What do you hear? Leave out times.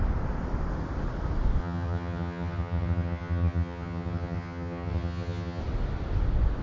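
Snowstorm wind blowing steadily, a rushing noise that rises and falls in gusts, with a few louder low rumbling surges.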